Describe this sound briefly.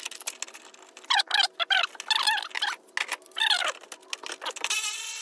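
Hand tools and loose bolts clinking and rattling in an engine bay while the wiper cowl is being unbolted: a scatter of short, sharp metal clicks and clatters.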